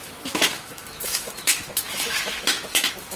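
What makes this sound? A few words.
knife cutting onion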